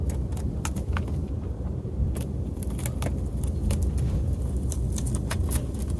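A rabbit chewing leaves of Chinese cabbage: faint, quick, crisp crunching clicks, several a second and irregular.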